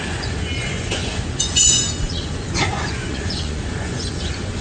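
Steady low outdoor background noise with a few short high-pitched chirps, the clearest about two seconds in.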